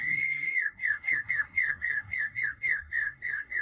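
A person whistling to call the wind: one long held note, then a quick string of short notes, each falling in pitch, about four a second.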